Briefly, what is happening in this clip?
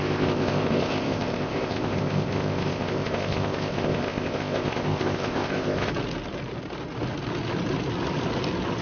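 Heavy rain pelting a car's windshield and body, heard from inside the cabin.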